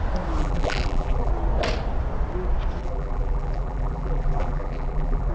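Sharp cracks of a forged iron striking golf balls off a range mat: two cracks about a second apart. A steady low wind rumble runs underneath.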